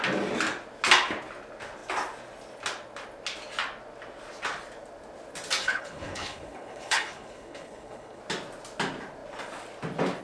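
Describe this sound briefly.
Irregular knocks, clicks and clatter of small hard objects being handled and set down, over a faint steady hum.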